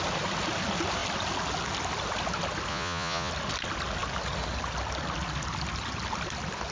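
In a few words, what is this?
stream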